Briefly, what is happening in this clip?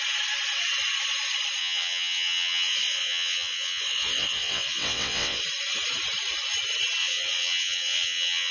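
Handheld angle grinder running at speed against the work.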